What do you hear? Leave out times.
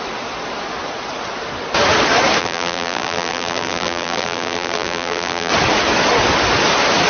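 Steady rushing of the Niagara River rapids.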